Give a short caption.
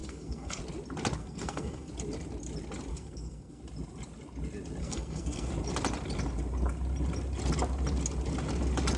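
Vehicle driving along a rough dirt track: a steady low engine and road hum, with rattles and knocks as it goes over bumps.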